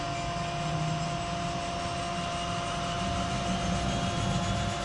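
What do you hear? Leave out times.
A few clicks.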